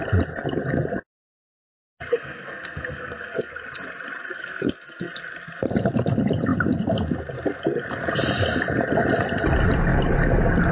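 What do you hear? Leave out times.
Underwater recording of a diver's breathing.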